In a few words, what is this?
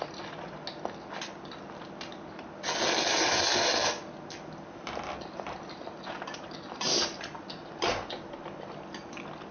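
noodle slurping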